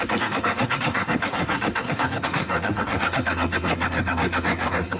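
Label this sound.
scratch-off ticket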